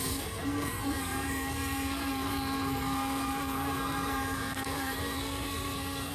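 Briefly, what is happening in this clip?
Small electric gear motors of a HuiNa RC excavator whining steadily as the upper body slews round.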